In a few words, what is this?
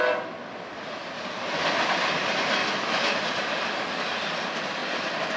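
freight train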